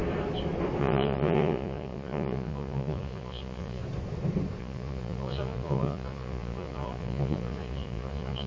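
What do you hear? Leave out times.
Running noise of a 285 series sleeper train heard inside a sleeper compartment: a steady low rumble from the moving train.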